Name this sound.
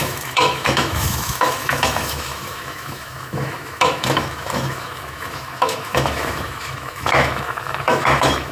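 stirring pot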